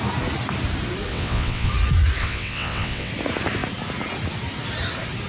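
Insects trilling: a fast, evenly pulsing high chirp that fades about one and a half seconds in, over a low rumble of wind or handling noise, with a single bump a little past halfway.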